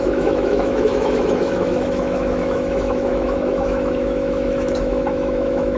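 Water pouring steadily into an upturned plastic bottle used as an artemia hatcher, over the steady hum of an aquarium air pump feeding air into it.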